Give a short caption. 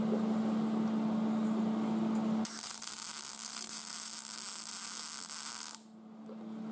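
MIG welder laying plug welds through the holes of a sheet-metal inner rocker panel.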